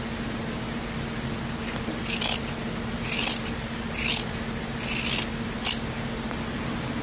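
Small scissors cutting a strip of thin, gauze-like cotton fabric: four faint snips about a second apart, then a sharper click.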